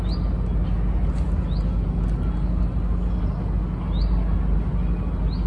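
Steady low rumble of city traffic, with a small bird chirping four times, short quick calls spaced a second or more apart.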